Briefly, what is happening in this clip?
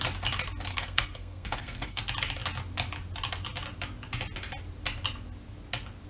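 Typing on a computer keyboard.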